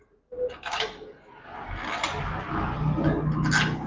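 Light metallic clicks and clatter of bolts being fitted by hand into a motorcycle engine casing, four sharp clicks over a rattling, shuffling background.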